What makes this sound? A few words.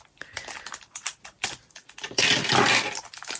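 plastic wrapping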